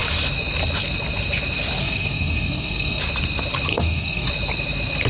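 Night insects chirring steadily in several constant high tones, under quiet eating sounds. A sharp click comes about four seconds in, and a softer one just before the end.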